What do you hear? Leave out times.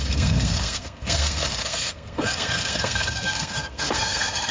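Hand scraper scraping softened paint off steel diamond-plate in repeated rough strokes, with sharp ticks and knocks as the blade catches on the raised pattern; the paint has been loosened with paint remover.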